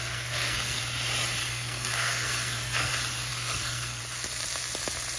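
Beef patties and diced peppers and onions frying in a hot cast iron skillet: a steady sizzle, with a few faint scrapes of a silicone spatula breaking up the meat.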